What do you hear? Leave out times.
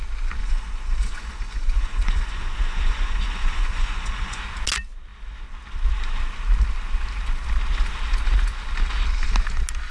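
Wind buffeting a helmet-mounted microphone and tyres hissing over a dirt trail during a fast mountain bike descent.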